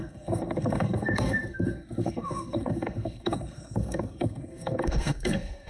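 Blue plastic hand knob being threaded by hand onto the bolt through the Snow Joe snow thrower's metal handle frame: a string of small clicks and knocks with a couple of brief squeaks. There is a louder bump near the end.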